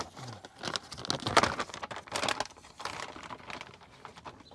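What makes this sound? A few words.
paper wrapper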